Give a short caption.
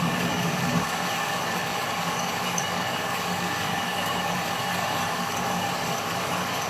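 Electric motor of a home-made belt-driven lathe starting and spinning up.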